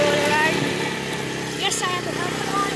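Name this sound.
ATV engine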